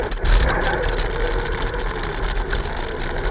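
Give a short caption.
Brushless electric motor of a Redcat Volcano RC truck whining as the truck tows a loaded wheeled cart by a rope, its pitch rising and falling with the throttle, over a steady low rumble of wheels on pavement.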